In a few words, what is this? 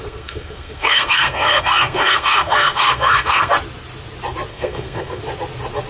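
fountain pen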